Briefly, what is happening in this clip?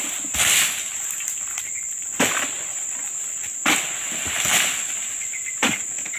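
Oil palm being harvested with a long pole-mounted sickle: irregular sharp cutting knocks and the thumps of cut fronds and fruit dropping.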